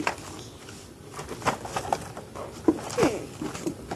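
A few short wordless vocal glides from a child, like hums or coos, with faint tapping and rustling as a cardboard toy box is handled.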